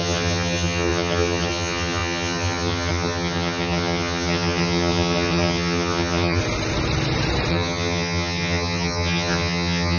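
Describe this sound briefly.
Renault Fluence engine idling steadily during an engine carbon-cleaning treatment, with the cleaner's hose feeding the engine bay.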